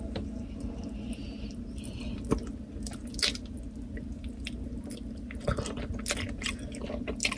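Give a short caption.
Close-up chewing and biting on sauced chicken wings, with many small wet mouth clicks and smacks.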